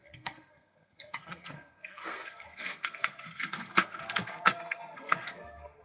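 Computer keyboard typing: a fast run of key clicks that starts about a second in and stops just before the end.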